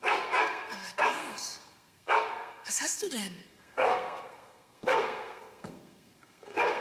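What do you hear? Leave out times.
Golden retriever barking.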